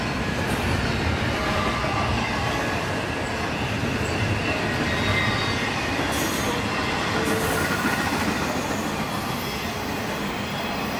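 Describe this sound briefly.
Norfolk Southern freight cars rolling past on the rails: a steady, loud rolling noise of steel wheels on track, with faint high squealing tones from the wheels.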